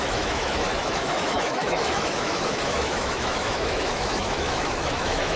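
Large flames rushing steadily: an even, unbroken noise with no separate shots or voices.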